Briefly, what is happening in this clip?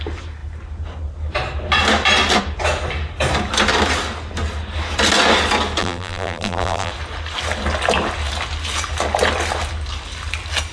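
Dishwashing by hand in a sink of soapy water: a sponge scrubbing cutlery, with irregular swishes and splashes and a few louder splashes, over a low steady hum.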